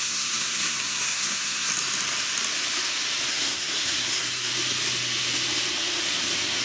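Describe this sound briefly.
TOMIX N-gauge model trains (Odakyu 4000 series and 50000 VSE) running on curved track.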